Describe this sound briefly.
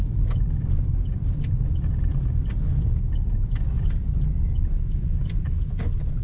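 Steady low rumble of a Suzuki Ignis's engine and tyres, heard from inside the car's cabin while driving.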